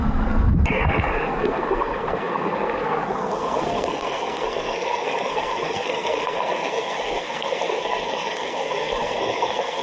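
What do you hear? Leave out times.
Small creek trickling and running steadily over its bed.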